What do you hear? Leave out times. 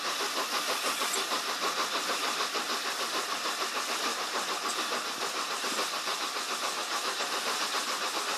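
LNER Class A4 4464 'Bittern', a three-cylinder streamlined steam locomotive, working a train away from a station, its exhaust beating in a fast, even rhythm over the running noise of the carriages on the rails. It is heard from an open carriage window a few coaches back.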